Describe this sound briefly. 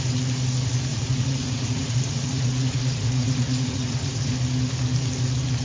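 Flour-dusted tilapia fillets sizzling steadily in hot vegetable oil as they are laid into a large frying pan and pressed down, over a steady low hum.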